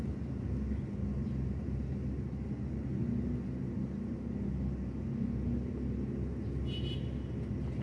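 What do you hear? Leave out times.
Steady low outdoor rumble.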